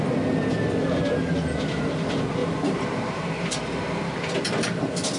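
Tatra T3S tram slowing to a halt, heard from the driver's cab: a steady low rumble with a faint whine falling in pitch as it slows, then a click and a short run of sharp clicks and knocks while it stands.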